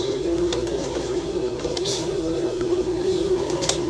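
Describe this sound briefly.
Welsh corgi licking an empty plastic food bowl, with scattered clicks and soft scrapes of tongue and muzzle against the bowl, over a steady hum.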